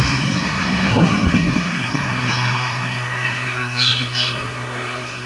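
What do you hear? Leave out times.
Piper Seneca twin-engine propeller plane taking off.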